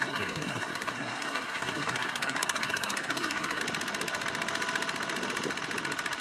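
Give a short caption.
Single-cylinder diesel engine of a two-wheel walking tractor running steadily under load, its drive wheels churning in deep mud as it tows a heavily loaded trailer.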